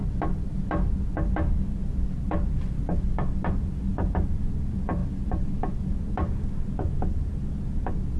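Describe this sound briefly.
A marker on a glass lightboard writing figures and brackets.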